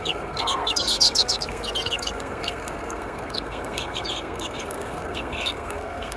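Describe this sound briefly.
A feeding flock of Hornemann's Arctic redpolls calling.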